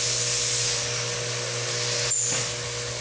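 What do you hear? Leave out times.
Vibratory bowl feeder with a polycast bowl running: a steady hum under the constant rattle of Torx-head screws moving through the bowl and up its track.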